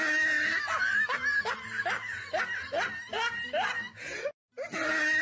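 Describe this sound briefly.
A person laughing in rapid, rising bursts.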